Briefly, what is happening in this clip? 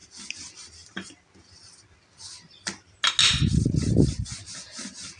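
Floured hands working a ball of paratha dough on a countertop: a few sharp taps and knocks.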